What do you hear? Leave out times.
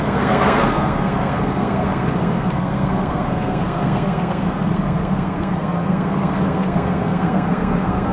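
Road vehicle driving slowly on a paved street, heard from inside the cabin: a steady low engine and tyre hum.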